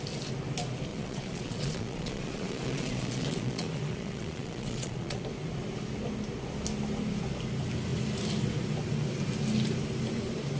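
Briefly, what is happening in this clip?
Metal spoon stirring coconut milk in an aluminium wok: the liquid swishes, and the spoon clicks and scrapes against the pan now and then.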